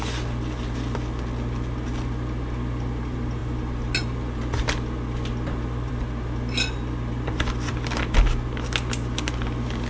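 Crappie fillets being dropped into a plastic zip-top bag of flour-and-cornmeal breading, then the bag pressed and zipped shut: crinkles and small clicks, busiest near the end. Two light clinks come about three and a half and six and a half seconds in, over a steady low hum from a kitchen appliance.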